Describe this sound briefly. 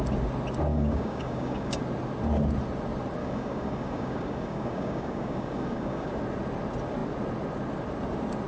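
Road noise inside a moving car: a steady rumble of tyres and engine with a low hum.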